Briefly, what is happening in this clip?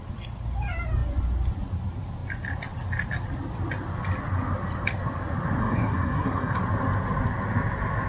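A stray cat meowing.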